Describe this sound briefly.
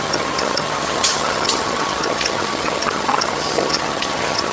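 Golden retriever puppy chewing a plush toy.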